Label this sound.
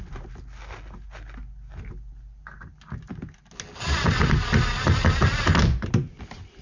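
impact driver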